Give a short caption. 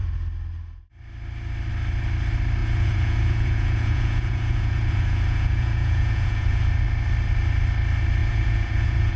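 Motorcycle at road speed heard from a bike-mounted camera: engine running steadily under a heavy rumble of wind on the microphone.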